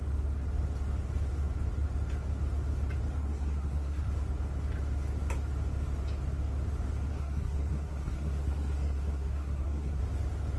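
Fleming motor yacht's diesel engines running steadily at low speed: a deep, even drone that does not change.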